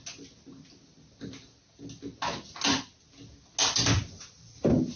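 Scattered clicks and knocks of a cordless rotary hammer and its drill bit being handled, as a bit is fitted into the chuck, with no motor running. The sharpest knock comes about three seconds in and a short clatter about four seconds in.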